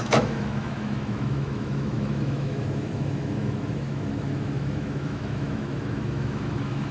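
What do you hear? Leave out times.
The 5.0-litre V8 of a 1988 Cadillac Fleetwood Brougham idling steadily.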